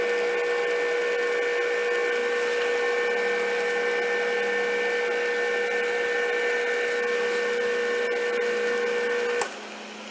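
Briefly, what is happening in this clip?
Wood lathe running steadily at its lowest speed for buffing.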